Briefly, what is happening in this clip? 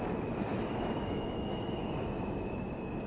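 New York City subway train pulling into the station along the platform: a loud, steady rumble with a thin high-pitched tone ringing over it.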